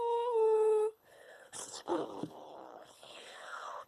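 A person's voice making monster cries for toy figures: a held, hummed note for about a second, then a raspy growl that falls in pitch.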